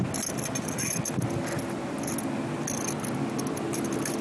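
Metal hooks and split rings of a fishing lure jingling and clicking in short irregular bursts as the lure is worked free of a northern pike's mouth.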